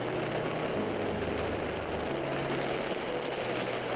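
Heavy rain beating on a car's windshield, heard from inside the car as a dense, steady hiss of drops.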